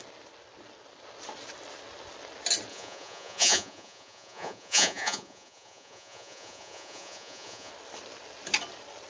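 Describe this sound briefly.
Metal serving spoon clinking and scraping against a stainless steel pot while stirring chopped kale, in a handful of sharp, irregularly spaced knocks.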